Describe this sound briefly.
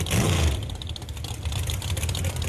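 Drag race car engines running loudly at the starting line: a steady deep rumble with a few brief drops in level.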